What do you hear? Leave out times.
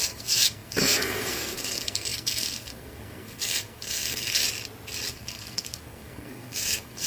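Gold Dollar 66 straight razor scraping through lathered stubble in many short, faint, irregular strokes.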